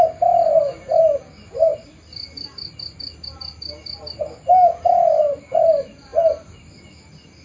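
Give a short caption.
Spotted dove cooing its 'kuk' call.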